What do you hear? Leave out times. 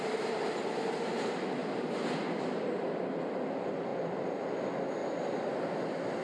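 SEPTA Market-Frankford Line M-4 subway train pulling out of an underground station. Its electric motors whine rising in pitch as it starts.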